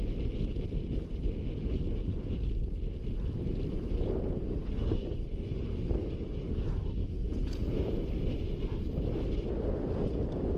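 Wind buffeting a helmet-mounted camera's microphone during a fast mountain-bike descent, mixed with rumble and rattle from the tyres and bike on a dirt trail. The noise is loud and steady throughout.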